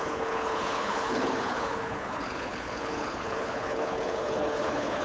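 Liebherr R 938 crawler excavator digging: a steady engine drone with a thin whine that cuts in and out.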